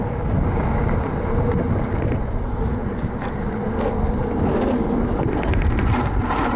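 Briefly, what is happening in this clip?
Wind rushing over an action camera's microphone and mountain-bike tyres rumbling over a concrete paver path.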